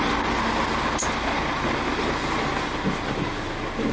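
City bus engine idling with a steady low hum while the bus stands at a stop. There is a short click about a second in.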